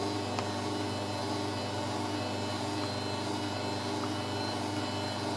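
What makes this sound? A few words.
stand mixer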